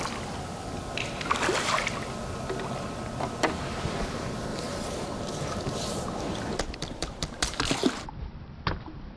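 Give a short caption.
A hooked fish splashing and thrashing at the surface as it is played on the line, over a steady rush of churning pond water.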